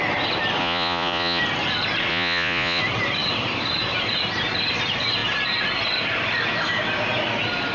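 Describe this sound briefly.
Dawn chorus of many birds chirping and trilling.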